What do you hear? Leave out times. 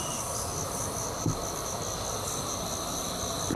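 Insects trilling.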